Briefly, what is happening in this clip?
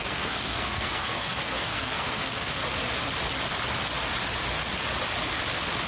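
Steady rushing of water from a stream running down over rocks.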